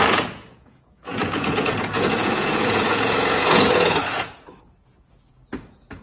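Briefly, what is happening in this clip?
Ridgid reciprocating saw with a metal-cutting blade sawing through a plastic tractor transmission cooling fan clamped in a vise.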